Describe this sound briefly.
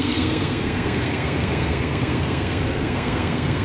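Diesel-hauled passenger express train approaching and running in alongside the platform to stop.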